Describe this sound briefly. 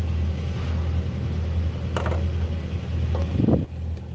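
An engine idling steadily with a low, evenly pulsing rumble.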